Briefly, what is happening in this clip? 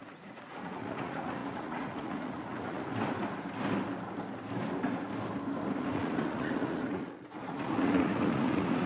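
Brushless electric motors driving a large 3D-printed tank through chain-and-sprocket reduction boxes, the drive running with a steady hum under a rough rattling noise.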